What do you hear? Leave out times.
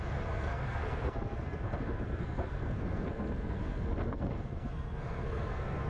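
Loud, steady wind rush on the microphone of a camera riding on a racing bicycle at race speed.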